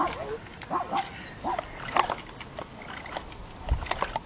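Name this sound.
animal calls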